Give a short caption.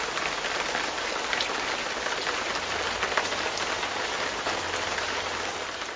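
Rain falling steadily, a dense hiss scattered with the ticks of individual drops.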